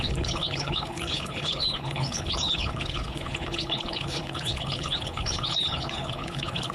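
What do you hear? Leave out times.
Goldfinch twittering in quick, short chirps.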